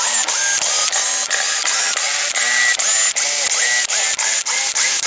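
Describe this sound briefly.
18 V cordless drill boring small pilot holes in a wooden speaker baffle, its motor run in many short trigger pulls that each whine up in pitch.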